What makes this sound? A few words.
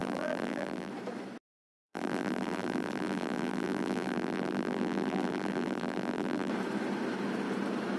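drilling rig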